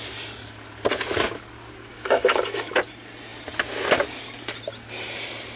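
A scattering of short knocks and clicks from things being handled inside a car cabin, with one sharp, louder knock about three and a half seconds in, over a faint steady low hum.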